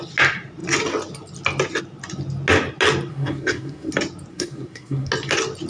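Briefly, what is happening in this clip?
Steel spoon stirring a mashed tomato and onion chutney in a small kadai, clinking and scraping against the pan in irregular strokes.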